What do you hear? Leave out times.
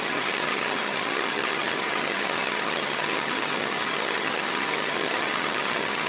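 MAPP gas hand torch burning with a steady, hissing flame, preheating a cast axle knuckle.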